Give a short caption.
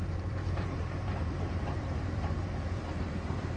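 Heavy dredging-plant machinery running steadily.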